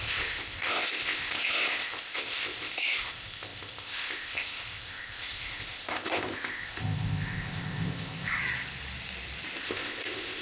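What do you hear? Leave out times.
Onions and cauliflower sizzling in hot oil in an earthenware clay pot, stirred with a spatula that scrapes and knocks against the pot many times at irregular intervals.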